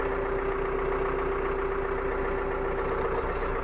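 Deutz-Fahr tractor's diesel engine idling steadily, heard from inside the cab, warming up at idle after a cold start.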